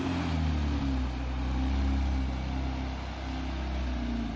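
Porsche 911 Carrera T (991.2) twin-turbo 3.0-litre flat-six running at low revs through a newly fitted, freer-flowing aftermarket exhaust as the car pulls slowly away, its note rising and falling gently.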